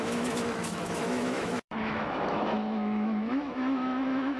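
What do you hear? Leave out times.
Talbot Samba rally car's engine at hard throttle, its pitch stepping up and down with the gears.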